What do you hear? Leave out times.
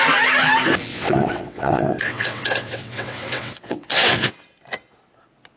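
Metal clinks and clatter of lug nuts and a wheel centre cap being handled as an aluminium wheel is fitted, with short bursts of a cordless impact wrench driving lug nuts later on.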